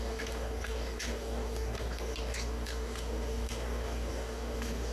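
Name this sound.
noodle slurping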